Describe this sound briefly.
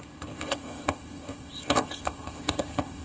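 Adjustable wrench knocking against the alternator pulley nut of a VW 1600 engine as it is fitted to turn the engine by hand.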